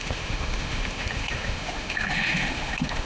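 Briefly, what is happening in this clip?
Underwater water movement heard through a GoPro's waterproof housing as a snorkeler swims: a steady gurgling wash with scattered sharp clicks and a few louder swells.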